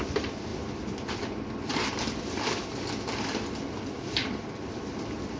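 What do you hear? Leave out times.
Plastic bag crinkling, with small clicks and knocks, as goods are handled and packed by hand.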